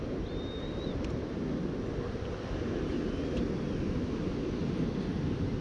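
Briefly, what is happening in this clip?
Steady wind buffeting the microphone over the rush of sea surf.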